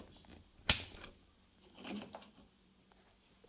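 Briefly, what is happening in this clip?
Handling noises.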